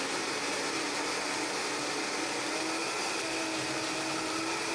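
Countertop blender motor running on a thick green smoothie, its pitch climbing slowly over the first few seconds as the speed is raised from low, then holding steady at high speed.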